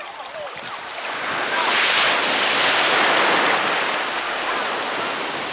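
Ocean surf: a wave washes in about one and a half seconds in, a broad hiss that holds for a few seconds and then slowly eases.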